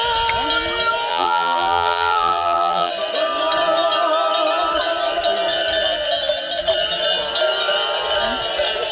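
Many sheep bells jangling continuously as a large flock of sheep walks along, with sheep bleating throughout.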